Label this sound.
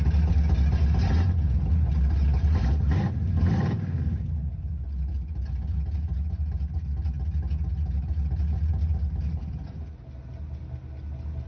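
car engine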